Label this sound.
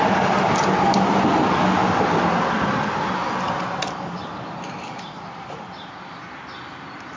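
traffic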